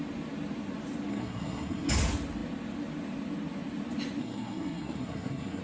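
A dull, heavy thump about two seconds in, a homemade pizza dropped onto the concrete shop floor, over a steady background hum.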